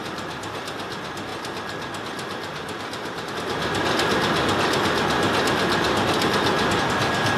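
Running diesel machinery in a ship's engine room: a steady mechanical din with a fast, even clatter and a thin steady whine, louder from about three and a half seconds in.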